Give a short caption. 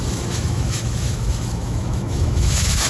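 Thin plastic grocery bags rustling and crinkling as they are twisted together into a cord, over a low background rumble.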